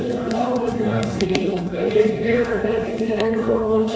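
A voice holding long, steady notes without words, shifting pitch a few times, with a few sharp clicks.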